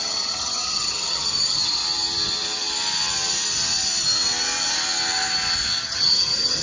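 Hand-held electric marble saw with a diamond blade cutting through a marble countertop slab: a steady high-pitched whine that wavers slightly as the blade works through the stone.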